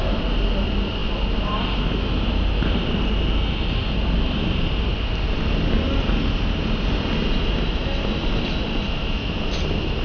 Hagen, Deutschland - Hagen, main station, track 7
At the main station of Hagen at the tracks daytimes on a fresh, windy day.
You can listen to a general atmosphere of the track situation reverbing under a glass roof. An airy permanent noise, announces, suitcases rolling by. At the end the sound of tape being ripped by a man who repairs his trolley.
soundmap d - topographic field recordings and socail ambiencs